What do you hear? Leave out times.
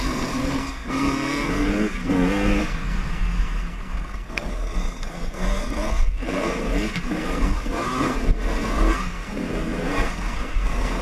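Dirt bike engine heard from on board, revving up and down over and over as the bike is ridden along a rough trail, with a steady deep wind rumble on the microphone. A couple of sharp clicks come in the latter part.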